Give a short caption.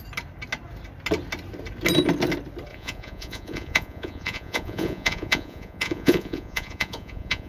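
Irregular metallic clicks and clinks of tools and parts being handled at a car's front brake disc, caliper and hub.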